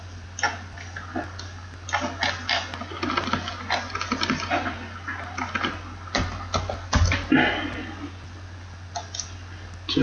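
Irregular clicks of a computer mouse and keyboard, over a low steady hum.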